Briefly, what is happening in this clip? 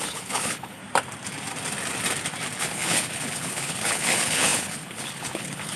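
Banana leaves rustling and crackling while cooked rice is scooped from the pot and spread over them by hand, with scattered small clicks and taps.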